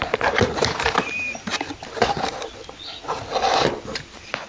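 Irregular light clicks and knocks as plastic model horses are handled and bumped against the walls and dividers of a toy horse trailer. The loudest knocks come about half a second in and again near four seconds.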